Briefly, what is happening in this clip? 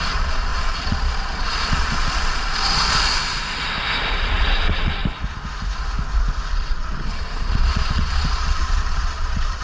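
Wind buffeting the microphone of a camera carried by a skier moving fast downhill, with skis scraping and chattering over the snow.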